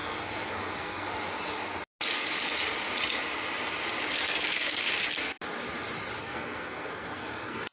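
Steady hum of an induction cooktop's cooling fan, with a run of light clicks and rattles from about two to five seconds in.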